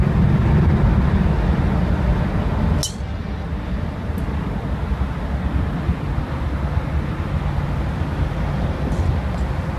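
A golf driver strikes a teed ball once, a sharp metallic crack with a short high ring, a little under three seconds in. Wind rumbles on the microphone throughout.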